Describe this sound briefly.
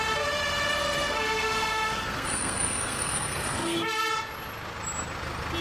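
German two-tone fire-engine sirens (Martinshorn) from several vehicles sounding at once, each switching between a low and a high tone, out of step with one another.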